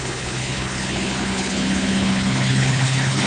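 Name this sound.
motorcycle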